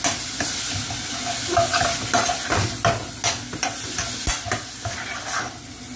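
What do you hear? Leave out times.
Metal spoon stirring ground cabbage sautéing in a small pan, with a steady sizzle and irregular clicks and scrapes of the spoon against the pan.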